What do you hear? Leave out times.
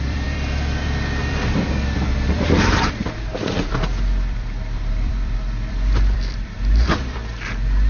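Jeep Wrangler JKU Rubicon engine working at low speed, revving up and down as the Jeep crawls up a rocky climb in four-low. Several sharp knocks and crunches of tires and rock come through over the engine.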